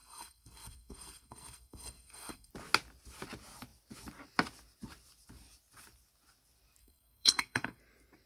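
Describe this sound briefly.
Steel wool scrubbing cast-iron door closer parts in quick strokes, with a couple of louder knocks.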